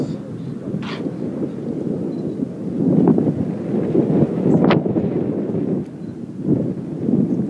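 Wind buffeting the microphone in a steady low rumble, with a sharp knock a little before five seconds in.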